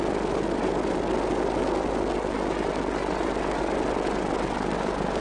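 A steady mechanical running noise over a constant low hum, with no change in pitch or level.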